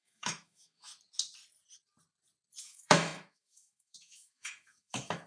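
Hands kneading kachori dough in a ceramic bowl, pressing it down to work the air out: irregular soft squishes and thumps. The loudest comes about two and a half seconds in, and a quick run of them comes near the end.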